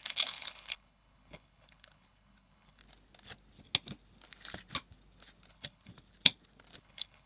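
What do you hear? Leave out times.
Hands stretching and squeezing slime mixed with small clay toppings, giving crackling, tearing and popping sounds.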